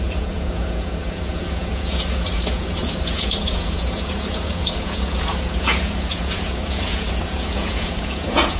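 Tortilla wedges frying in a skillet of hot oil: a faint sizzle with scattered crackles and pops.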